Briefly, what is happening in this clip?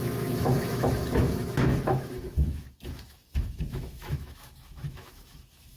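Parts washer pump running with solvent pouring from its flow hose onto an aluminium valve cover being scrubbed, with a few sharp knocks.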